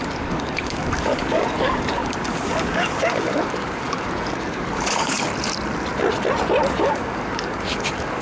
On the river Seine, swans come and want to eat me.
Montereau-Fault-Yonne, France, 28 December 2016, ~13:00